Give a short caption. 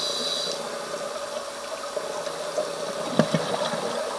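Scuba diver's regulator breathing, heard underwater through the camera housing.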